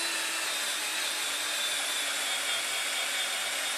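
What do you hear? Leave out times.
Cordless drill spinning a rubber pinstripe-remover eraser wheel against an aluminium alloy wheel, rubbing off leftover wheel-weight adhesive pads. It gives a steady, high whine over a rubbing hiss, and the whine dips slightly in pitch as it goes.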